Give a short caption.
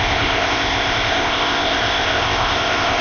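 Diesel engine of a heavy Hino truck running at steady revs as it approaches and passes, with tyre hiss on the wet road.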